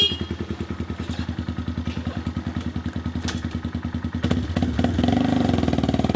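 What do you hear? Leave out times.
Honda Grom's 125cc single-cylinder four-stroke engine.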